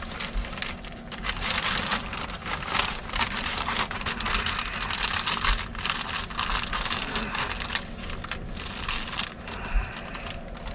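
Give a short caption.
Plastic zip-top food bags crinkling and rustling as they are handled, filled and sealed, with scattered sharp clicks and snaps.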